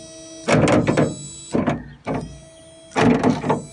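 Power window motor and regulator in a 1989 Ford E-350 van door, run from the switch in several short bursts: loud surges over a steady motor whine. The freshly cleaned and reassembled regulator is working without trouble.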